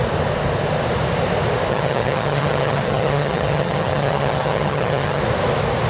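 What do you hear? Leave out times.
Hurricane wind buffeting the microphone over the steady rush of rough surf breaking on a rock jetty.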